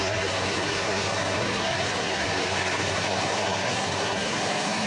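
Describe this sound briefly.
Tractor pulling a Claas triple disc mower set (a front mower and two side mowers) through grass: the engine and mower drive running steadily under load, a continuous low hum with a faint higher whine over it.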